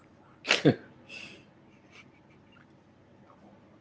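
A person sneezing once, about three-quarters of a second in, followed by a short breathy hiss.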